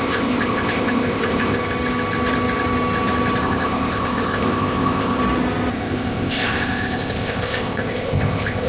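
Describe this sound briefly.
Horizontal automatic hydraulic baler running: a steady machine hum with several held tones.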